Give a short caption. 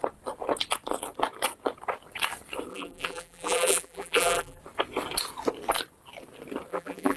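Crisp fried chicken crust crackling and crunching close to the microphone as it is torn apart by hand and chewed, a dense run of crisp cracks throughout.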